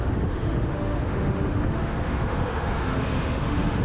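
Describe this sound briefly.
Wind rushing over a helmet-mounted action camera's microphone on a moving motorbike, with the low drone of engines and passing traffic underneath. The noise is loud and steady, and low engine tones shift in pitch now and then.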